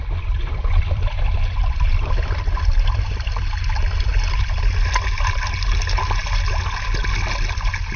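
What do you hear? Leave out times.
Floodwater splashing and churning along the hull of a moving wooden boat, an even rushing hiss over a steady low rumble.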